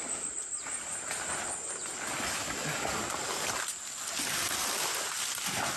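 Leaves and branches rustling and swishing as people push through dense undergrowth on foot, louder for about a second from four seconds in. A steady high insect drone runs underneath.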